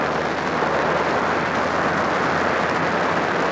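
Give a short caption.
Honda Rebel 250's parallel-twin engine running at a steady cruise under heavy wind rush over the microphone.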